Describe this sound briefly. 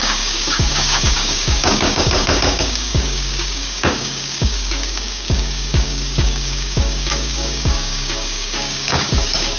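Curry shrimp, peppers and onions sizzling in a frying pan as they are stirred, the utensil scraping and knocking against the pan over and over.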